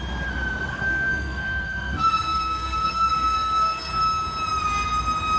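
Steady high-pitched whine from a 2011 Hino roll-off truck's Gal Fab hydraulic hoist as it works a container, over the low rumble of the truck's engine. The whine steps down in pitch about two seconds in and holds there.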